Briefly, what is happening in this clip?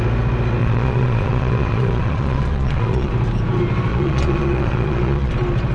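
Zetor 7245 tractor's diesel engine running steadily as the tractor drives, heard from inside the cab.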